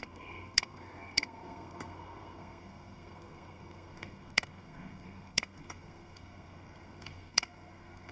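Computer mouse button clicking about six times at uneven intervals, each a short sharp click, over a faint steady low hum.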